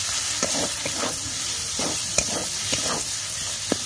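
Tomatoes and spice masala sizzling in hot oil in a metal kadai while a metal spatula stirs them, scraping and knocking against the pan several times a second.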